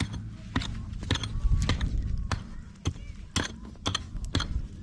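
Repeated sharp knocks, about two a second, like blows of a hammer or a chopping tool, over a low steady hum.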